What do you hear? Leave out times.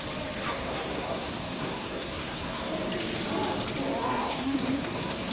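Steady rushing background noise, with faint distant voices now and then.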